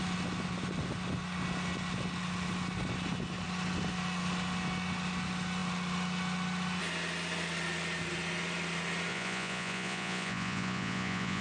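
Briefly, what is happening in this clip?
Diesel engine of an RWF Bron 450 tracked drainage plow running steadily under load as it plows, with its tone shifting abruptly a few times.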